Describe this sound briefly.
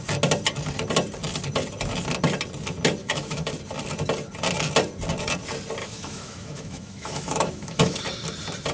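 Rapid, irregular metallic clicking and rattling of a hand tool working on screws at a furnace igniter mount.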